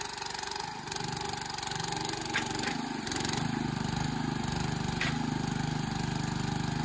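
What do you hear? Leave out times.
Small engine running steadily on an ATV-drawn forestry trailer with a hydraulic log crane.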